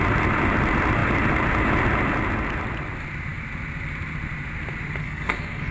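SM30 shunting diesel locomotive's engine running as it passes close hauling tank wagons, loud at first and then dropping off about two and a half seconds in as the train moves away, leaving a lower steady drone. A single sharp knock near the end.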